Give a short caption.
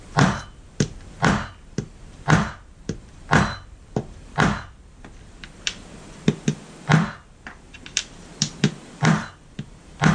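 Metal-on-metal tapping on the steel parts of an old spring balance.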